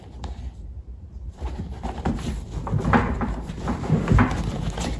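Irregular scratchy rustling and scraping of a fabric car-seat cover as hands tuck its edge in along the plastic seat trim, starting about one and a half seconds in.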